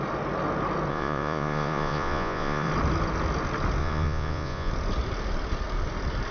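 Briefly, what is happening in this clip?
Wind and road noise from riding an electric bike at speed, with a low steady hum that shifts in pitch a few times.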